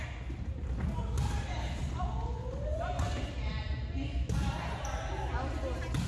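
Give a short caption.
Volleyball being struck by players' hands and forearms during a rally.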